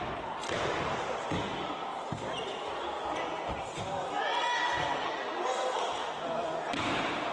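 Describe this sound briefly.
Irregular thuds of feet and bodies landing and stamping on a training-hall floor, with voices in the background, all echoing in a large room.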